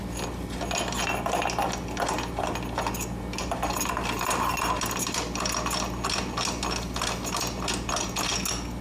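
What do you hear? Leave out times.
Small metal clicks and rattles as a socket ratchet works loose the 10 mm bolt holding a carburetor float bowl and the bowl is handled.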